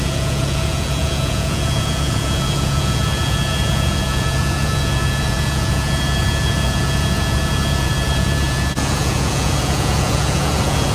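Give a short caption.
Helicopter in flight heard from inside the cabin: a loud, steady low drone of rotor and engine, with a few faint steady whines above it.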